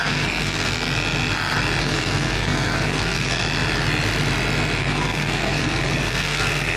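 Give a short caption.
Cordless electric dog clippers running steadily as they shave a dog's coat, a constant motor hum.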